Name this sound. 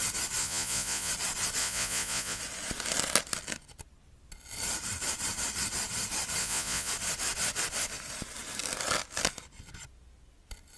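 foam cutting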